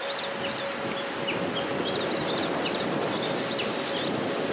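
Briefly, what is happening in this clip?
Outdoor field ambience: insects buzzing and many small repeated chirps, over a steady mid-pitched hum.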